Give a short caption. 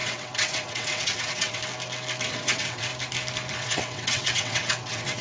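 Plastic 3x3 Rubik's Cube being scrambled by hand: its layers are twisted quickly and continuously, a rapid irregular clicking and clattering.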